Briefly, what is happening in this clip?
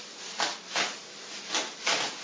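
Irregular handling noises of packaging and parts being moved about: short rustles, scrapes and light knocks, several close together in places.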